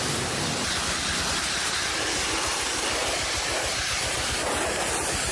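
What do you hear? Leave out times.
Pressure washer jet blasting water onto concrete and the stone fountain base: a loud, steady hiss of spray.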